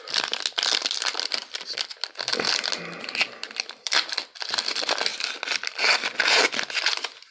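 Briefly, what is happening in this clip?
Foil wrapper of a 2019 Donruss baseball card pack being torn open and crumpled by hand: a run of crinkling, crackling bursts with short pauses between them.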